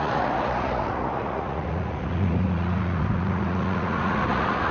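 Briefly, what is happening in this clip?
Road traffic.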